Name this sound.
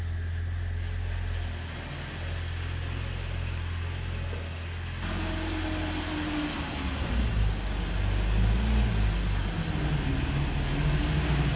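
vehicle engine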